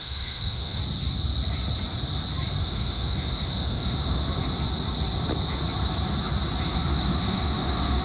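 Evening insect chorus, a steady, unbroken high-pitched drone, with a low rumble underneath that grows louder in the second half.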